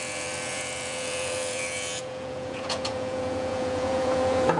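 Combination woodworking machine's thickness planer cutting a wooden board, a steady motor hum under a loud hiss of planing. The hiss cuts off about two seconds in as the board clears the cutterhead, and the machine runs on idle with a couple of sharp knocks near the middle and end.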